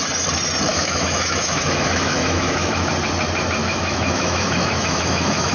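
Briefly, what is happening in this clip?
Diesel engines of hydraulic excavators working in rock, the nearest a Caterpillar 320D2, running steadily under load.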